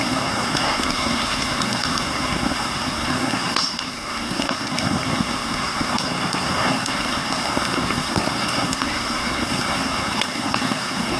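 Wood fire burned down to glowing embers, crackling with a steady low hiss and a handful of sharp pops scattered through, the loudest a little under three and a half seconds in.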